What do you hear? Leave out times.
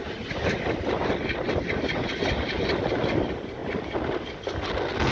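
A train's wheels clatter and rattle over the rails as it runs along, heard from aboard.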